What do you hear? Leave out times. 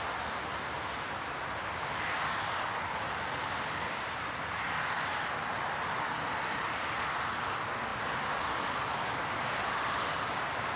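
Road traffic noise.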